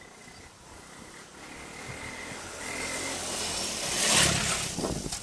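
Honda ATC185S three-wheeler's single-cylinder four-stroke engine approaching at speed and passing close by, growing louder to a peak about four seconds in, then fading away. At the peak a rush of tyre-on-gravel noise joins the engine.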